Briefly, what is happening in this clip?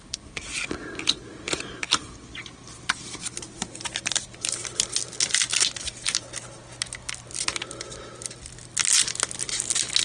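Trading cards being handled and flicked through, short light clicks.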